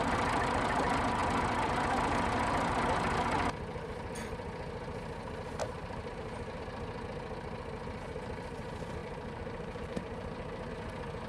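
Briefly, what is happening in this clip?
Tractor engine running steadily at idle.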